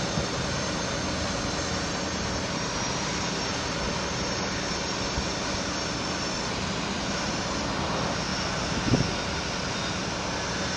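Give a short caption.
Steady engine and hydraulic drone of a bucket truck running while its Altec AT37G aerial boom moves.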